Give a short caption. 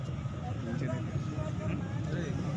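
Street noise: a steady low rumble of road traffic with the voices of a crowd murmuring in the background.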